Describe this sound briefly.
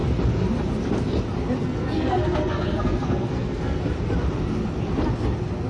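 Interior running noise of a Toden Arakawa Line 7000-series tram (car 7001) in motion: a steady low rumble from the motors and wheels with scattered clicks and knocks from the wheels on the rails.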